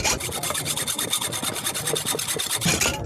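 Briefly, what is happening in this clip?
Quick back-and-forth strokes of a hand-held hacksaw blade cutting off the excess end of a homemade thread insert made from a car tyre valve, seated in a motorcycle engine's aluminium cylinder.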